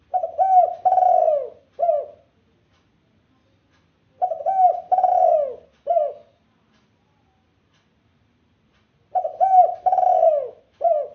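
Dove cooing: three calls about four and a half seconds apart, each a few short coos, then a long falling coo and a short final note.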